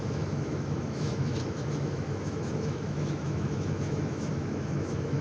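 Soft, irregular scratchy rustling of a paper shop towel as gloved hands wipe off valve-lapping compound, over a steady low hum.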